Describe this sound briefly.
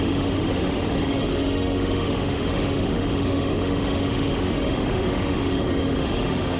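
CFMOTO X8 ATV's V-twin engine running steadily.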